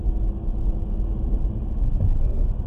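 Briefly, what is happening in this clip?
Low, steady rumble of engine and tyre noise on a wet road, heard from inside a moving car.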